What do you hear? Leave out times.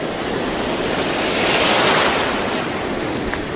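Ocean surf.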